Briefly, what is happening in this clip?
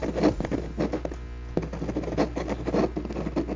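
Fountain pen nib scratching and tapping on heavy Bristol board in quick bursts of short strokes, with brief pauses between, over a faint low hum.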